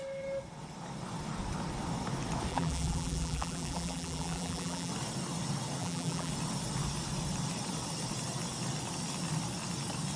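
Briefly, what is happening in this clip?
Miniature railway train running along the track, a steady rumble with hiss.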